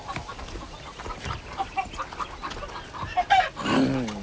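Domestic hens clucking, with scattered short calls and a louder call about three and a half seconds in.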